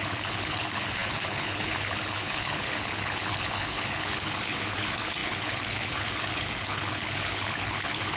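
Brown sauce around a fried yellow croaker boiling hard in a pan: a steady bubbling hiss with many small crackling pops.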